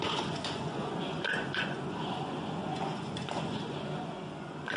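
A handful of light clinks and taps, a spoon or utensil against a stainless steel bowl as chopped onion is tipped in, over a low steady hum.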